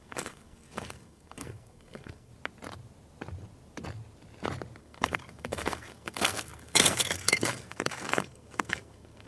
Bartlett, CA, USA - Walking on Owens Dry Lake
Metabolic Studio Sonic Division Archives:
Walking on dry salt flat of Owens Dry Lake. Recorded with Zoom H4N
California, United States, 15 September